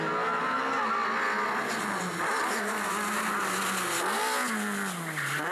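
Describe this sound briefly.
Lada saloon rally cars' four-cylinder engines revving hard through bends, the pitch climbing and dropping again and again with gear changes and lifts off the throttle.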